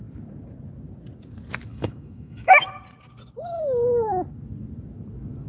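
A dog gives one sharp bark about two and a half seconds in, then a falling whine lasting about a second, and another short bark at the very end. The whine comes as it drops into a play bow, a playful invitation. Two faint clicks come just before the first bark.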